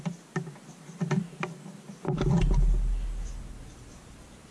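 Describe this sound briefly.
Hand tools clinking against the aluminium case of a BMW ZF five-speed transmission: a few light metal clicks.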